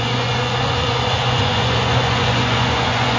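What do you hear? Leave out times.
Honeybee colony humming steadily from the cluster of worker bees on the comb.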